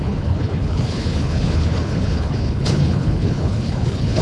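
Autorack freight cars rolling past with a steady rumble and rattle, with two sharp knocks about a second and a half apart near the end.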